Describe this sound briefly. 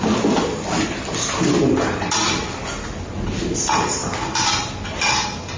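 Handling noise from a hard plastic monitor stand base being turned over in the hands, with soft rustling early on and a few sharp clicks and knocks later.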